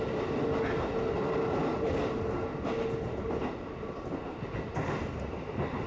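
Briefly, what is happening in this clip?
Shin'etsu Line train running along the track, heard from inside the carriage: a steady rumble of wheels on rail.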